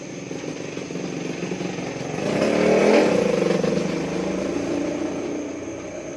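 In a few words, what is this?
vehicle engine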